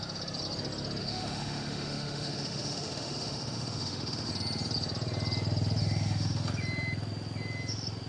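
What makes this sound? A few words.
sparrow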